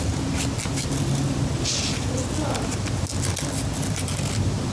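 Scissors faintly snipping through paper in short, scattered cuts, with a brief rustle of paper about two seconds in.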